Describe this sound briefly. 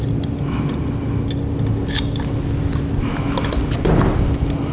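Scattered light clicks, clinks and knocks of a Schmidt TeraValve's metal parts being handled and fitted by hand during reassembly.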